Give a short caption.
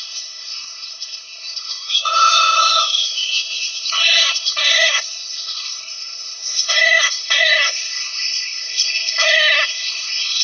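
Male Indian peafowl (peacock) calling: about ten loud, arched, nasal calls, several given in quick pairs, over a steady high hiss.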